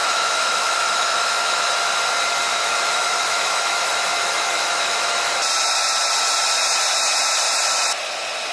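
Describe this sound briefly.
F-35A jet engine running at idle on the ground: a loud, steady rushing hiss with high whining tones over it. The whine and hiss change abruptly several times.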